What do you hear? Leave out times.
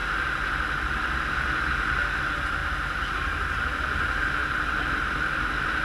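Engine and hydraulics of a multi-axle heavy-haul modular transporter running steadily under load as it creeps along, a constant high whine over a low rumble.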